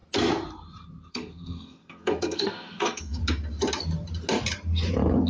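Clicks, knocks and rattles of hands working inside a desktop computer's steel case, unplugging the hard drive's SATA cables, growing busier in the second half with a low rumble of handling in the middle.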